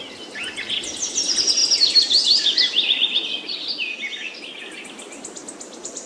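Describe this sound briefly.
Birdsong: many quick, high chirps and trills from several birds, coming in waves that rise and fall in loudness.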